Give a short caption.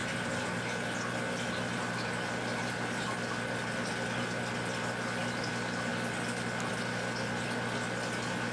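Aquarium filter running steadily: water moving and trickling over a constant hum.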